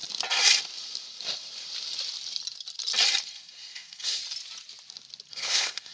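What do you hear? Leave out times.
Shovel scooping and scraping through a heap of coconut-shell charcoal, the brittle pieces clinking and rattling against each other with each stroke.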